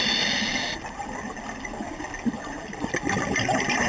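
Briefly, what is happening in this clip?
Scuba diver breathing through a regulator underwater.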